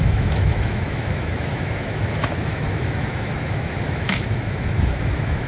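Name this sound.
branches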